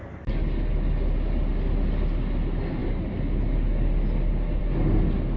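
Steady rumble and rushing noise of a boat under way, a deep engine drone mixed with wind across the microphone. It starts abruptly about half a second in and cuts off just before the end.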